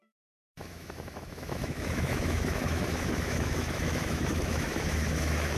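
The last plucked harp notes fade out, then after about a second of silence a small boat under way comes in. Its engine runs with a steady low drone, with wind buffeting the microphone and water splashing along the hull.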